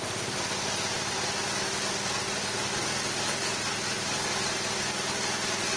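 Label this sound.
small engine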